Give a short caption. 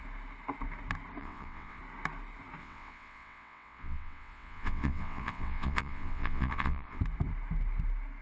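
Old Town Pack Angler canoe hull being dragged over a grassy, muddy bank, scraping and rumbling in surges with each pull and stopping briefly between them. Sharp clicks and knocks of twigs and grit come against the hull throughout.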